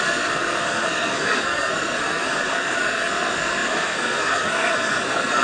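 Whitewater of a river rapid rushing steadily.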